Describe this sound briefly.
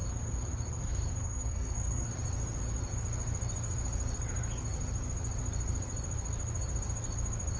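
Insects calling.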